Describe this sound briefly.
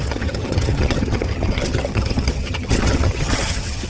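Electric mountain bike rolling along a dirt trail covered in dry leaves: tyres crackling over the leaves.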